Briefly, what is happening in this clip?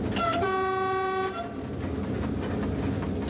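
SNCF train horns sounding two-tone blasts over a diesel engine and rail running noise.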